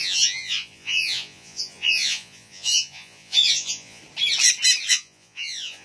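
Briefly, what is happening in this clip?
A flock of sun conures and other small parrots screeching in many short, shrill calls that overlap at times.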